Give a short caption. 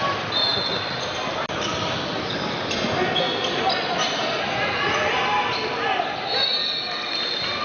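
Live basketball game in an echoing gym: the ball dribbling and bouncing on the hardwood, sneakers squeaking in short high squeals several times, and indistinct shouts and chatter from players and spectators.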